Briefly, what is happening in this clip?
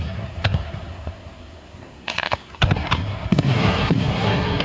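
Aerial firework shells bursting in rapid volleys, with sharp bangs over a dense crackle of glittering stars.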